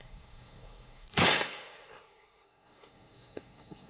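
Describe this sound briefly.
A steady, high-pitched chorus of insects buzzing in the woods.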